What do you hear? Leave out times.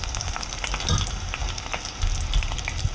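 Breaded cheese pork cutlets deep-frying in oil in a stainless steel pot, the oil crackling and sizzling, with a few sharp clicks of metal tongs as the cutlets are turned and lifted out.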